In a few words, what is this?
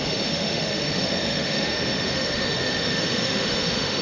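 jet engine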